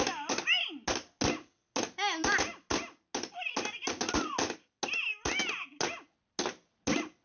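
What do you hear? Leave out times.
Plastic toy mallets tapping the pop-up moles of a light-up whack-a-mole game, in quick runs of taps with short pauses between.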